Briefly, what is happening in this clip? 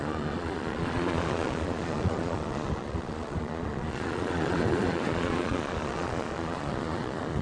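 Small Gulf of Mexico waves breaking and washing up onto a sandy beach.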